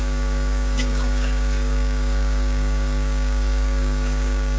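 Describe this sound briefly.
Loud, steady electrical mains hum and buzz: a low drone with a stack of steady higher tones above it, with a few faint clicks.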